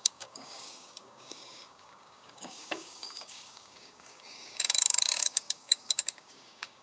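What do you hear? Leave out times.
Socket ratchet with an extension bar clicking as it is worked on a motorcycle engine-mount bolt. There are a few single clicks.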